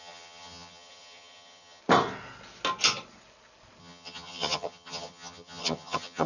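Stainless steel goulash kettle clanking loudly about two seconds in as it is taken off the tripod hook and put down, with a second ringing metal clank just after. Then a wooden spoon scrapes and knocks in the pot as the browned beef and vegetables are stirred.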